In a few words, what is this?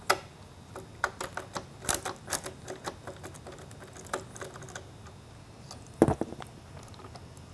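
screwdriver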